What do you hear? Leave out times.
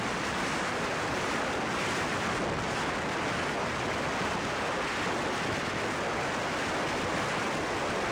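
Steady wind rush buffeting the camera's microphone on a motorcycle riding at speed, with no distinct engine note standing out.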